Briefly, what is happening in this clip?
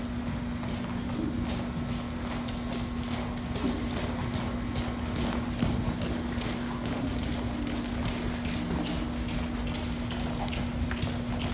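A ridden horse's hoofbeats on the sand footing of an indoor arena, an irregular run of soft footfalls, over a steady hum.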